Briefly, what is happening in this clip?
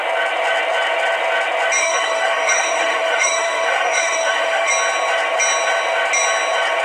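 MTH Protosound sound system in an HO SD70ACe model, playing a simulated diesel locomotive idle through the model's speaker.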